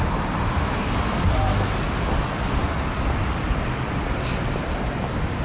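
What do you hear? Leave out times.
City street ambience: a steady hum of traffic with faint voices of passers-by.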